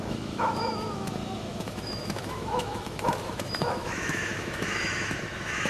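A crow cawing over and over, a harsh call a little more than once a second, starting about three and a half seconds in. Before it come scattered footstep-like clicks and faint high chirps.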